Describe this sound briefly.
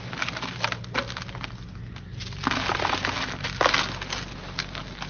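Dry sand-cement clumps crushed and crumbled between bare hands in a tub, a gritty crunching and crackling with grit pouring down.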